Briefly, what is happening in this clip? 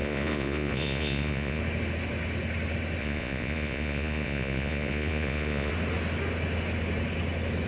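Vehicle engine idling while stopped at a red light.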